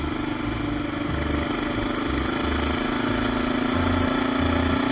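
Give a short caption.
Kawasaki KLE400 parallel-twin engine running at a steady pace under way.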